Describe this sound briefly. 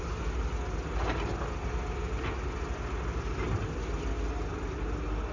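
Diesel engines of several Caterpillar hydraulic excavators running steadily while digging wet mud, with a few sharp knocks scattered through.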